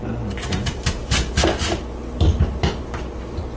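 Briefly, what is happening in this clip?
Kitchen knife cutting a peeled Korean radish on a plastic cutting board: a scattered, uneven series of sharp knocks as the blade goes through and strikes the board.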